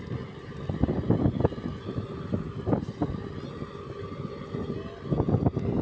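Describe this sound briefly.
Steady engine drone from a docked passenger fast craft, with wind gusting against the microphone.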